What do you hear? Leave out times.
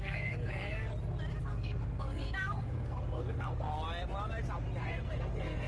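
Steady low engine drone of a passenger boat, heard inside its cabin, with voices over it.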